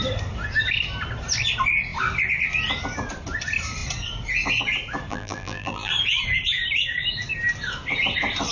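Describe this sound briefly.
White-rumped shama singing: a continuous run of short, varied whistled phrases.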